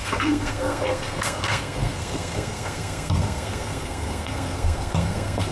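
Daing (dried fish) frying in oil in a pan for crispiness: a faint steady sizzle with a few sharp pops and clicks, the later ones as tongs turn the fish.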